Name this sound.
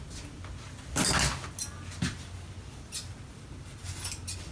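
scissors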